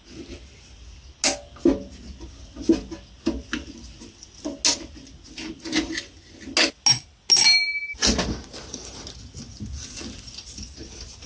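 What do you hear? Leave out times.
Metal parts of a rusty antique seed planter being handled.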